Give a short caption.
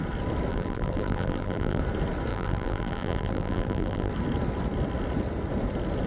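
Loud, steady rush of wind over the microphone of a handlebar-mounted camera on a road bike descending fast.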